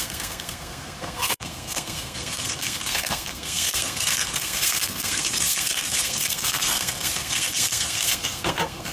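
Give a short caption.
Plastic instant-noodle wrappers and sachets being torn open and crinkled by hand, in irregular crackly bursts.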